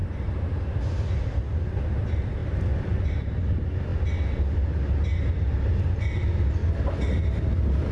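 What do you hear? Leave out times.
Amtrak Empire Builder passenger train led by a P42DC diesel locomotive pulling past at close range, its engine giving a deep rumble.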